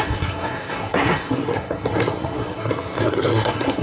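A few scattered light knocks and clicks, irregularly spaced, the sharpest about a second in and a cluster a little past three seconds.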